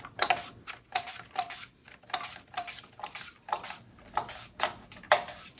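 Watermelon radish sliced on a white plastic handheld mandoline: quick repeated strokes across the blade, about two a second, each a short faint scrape.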